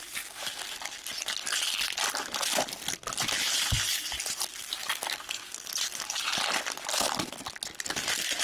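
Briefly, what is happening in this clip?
Foil trading-card pack wrappers crinkling and being torn open, with the cards inside handled, in repeated rustling crackles throughout.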